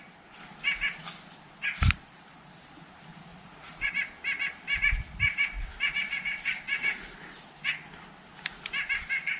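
An animal calling in rapid bursts of short, repeated chirping notes, several bursts in a row. A single sharp knock comes about one and a half seconds in, and a few dull low thumps follow a few seconds later.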